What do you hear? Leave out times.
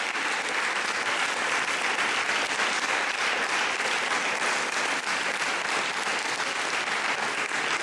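An audience applauding, steady and unbroken.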